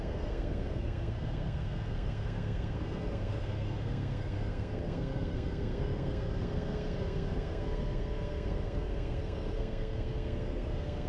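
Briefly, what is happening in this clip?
Kawasaki Ninja 250 parallel-twin engine running through a BEET Japan NASSERT Evolution Type II black titanium slip-on muffler, holding a steady pace on the road.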